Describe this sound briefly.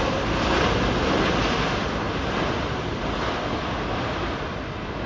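Jet airliner engines on landing rollout.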